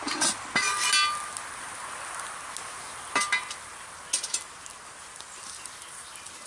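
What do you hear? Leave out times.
Clinks and clanks of a cast-iron Dutch oven.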